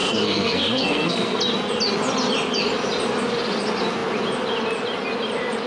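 Honeybees buzzing around an opened hive, a steady hum. Over it, short high chirps repeat about three times a second.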